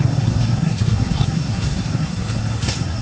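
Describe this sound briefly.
Steady low rumble of outdoor background noise.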